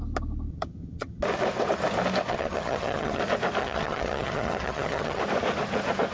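Off-road vehicle engine running with a steady low hum and a sharp regular tick about two and a half times a second. About one and a half seconds in, this gives way to a dense, rough crackling rush of noise as a Jeep crawls over granite boulders.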